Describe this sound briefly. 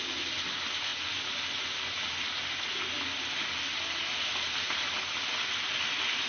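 Pabda fish frying in mustard oil, a steady sizzle as the fish are turned with a spatula.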